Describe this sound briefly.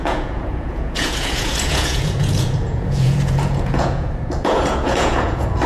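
Small toy building pieces clicking and rattling as they are handled and sorted on a hard floor.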